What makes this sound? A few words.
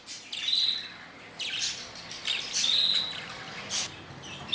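budgerigar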